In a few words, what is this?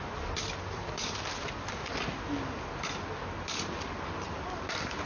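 clicks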